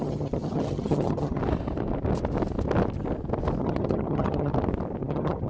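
Wind buffeting the microphone of a handheld Flip camcorder, a continuous rumbling noise that rises and falls in strength.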